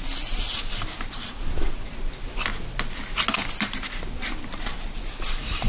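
Close handling noise of an iPhone 5 and its ejected SIM card tray: a brief rustle near the start, then a cluster of sharp clicks and taps around the middle.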